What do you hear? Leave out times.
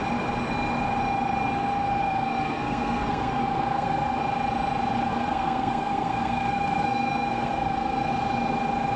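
An N700 series Shinkansen pulling slowly into the platform.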